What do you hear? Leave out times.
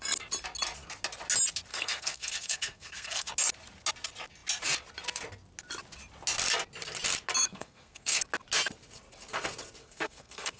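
Hand tools and rusty steel go-kart parts clinking, clanking and scraping against each other and a concrete floor as the kart is taken apart. The sound comes as many scattered sharp knocks and rattles with short quiet gaps.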